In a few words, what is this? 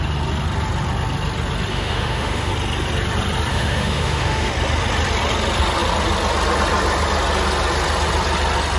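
engine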